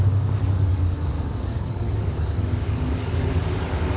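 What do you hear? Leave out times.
Vehicle noise: a steady low engine rumble.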